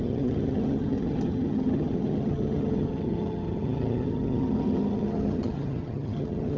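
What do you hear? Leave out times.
Car engine and road noise heard from inside the cabin while driving up a mountain road.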